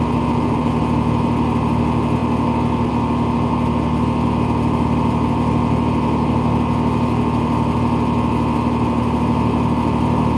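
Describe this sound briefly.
A steady machine hum holding a few even tones, with no change in pitch or level.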